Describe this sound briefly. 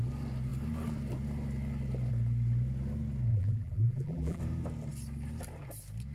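Range Rover P38 engine running under load as the 4x4 crawls up over rocks.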